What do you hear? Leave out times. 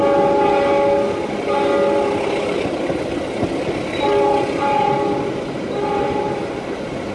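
A passenger train's locomotive horn sounds in several blasts as a multi-note chord.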